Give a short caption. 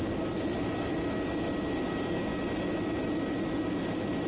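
Airbus A320 jet engines running at power as the airliner moves along the runway: a steady, loud rushing noise with thin whining tones over it, slowly fading.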